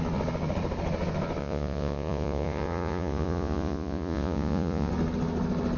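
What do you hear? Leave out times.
Light helicopter with a two-bladed main rotor running at full speed, its blades chopping steadily, as it lifts off from the field and climbs away.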